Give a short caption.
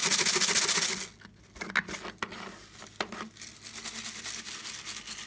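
Sequins and small beads being poured from a plastic toy case into a glass dish of slime.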